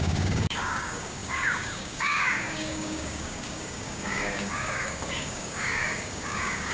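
Crows cawing repeatedly in short runs, faint. A louder low buzzing cuts off abruptly in the first second.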